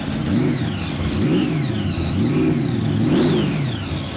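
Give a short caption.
Supercharged V8 of a first-generation Chevrolet Camaro running and being revved over and over in quick blips. A high whine rises and falls with each rev.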